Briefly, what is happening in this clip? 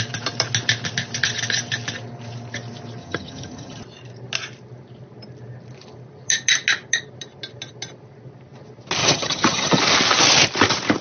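Eating at a table: scattered clinks of utensils and dishes, with chewing and crunching.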